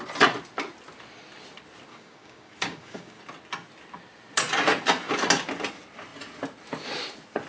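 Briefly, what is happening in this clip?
A loose metal bracket over the radiator support clanking and rattling as it is worked free and lifted off by hand: a cluster of sharp metallic knocks, a few single knocks.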